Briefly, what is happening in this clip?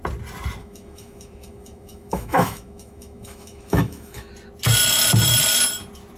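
Utensils clatter in a drawer.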